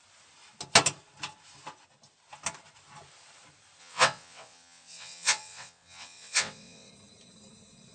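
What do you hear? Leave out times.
Kitchen items being picked up and set down on a wooden counter.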